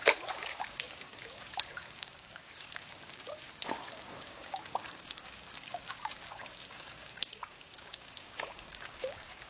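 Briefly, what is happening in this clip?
A large freshwater drum thrashing at the water's surface while hooked: irregular small splashes and sloshes, with trickling and dripping water between them.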